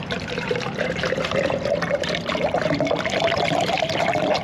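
Water pouring from an upturned plastic bottle into a Jetboil stove's cooking cup, splashing steadily, its pitch rising slightly as the cup fills.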